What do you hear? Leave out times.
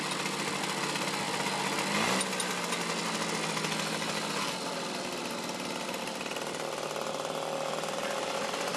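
Tuned Puch Maxi S moped's single-cylinder 50 cc two-stroke engine, with a piston window cut and a shaved cylinder head, running on its stand.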